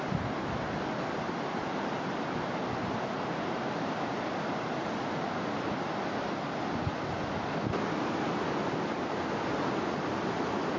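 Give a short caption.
Snowmelt-swollen mountain river in muddy flood, rushing steadily over rocks and rapids.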